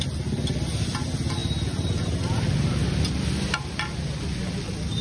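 Metal spatula clinking and scraping on a large iron griddle as chow mein noodles are stirred and fried, a few sharp clinks scattered through, over a steady low rumble.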